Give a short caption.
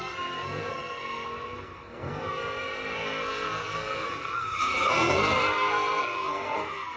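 A car doing a burnout or donuts.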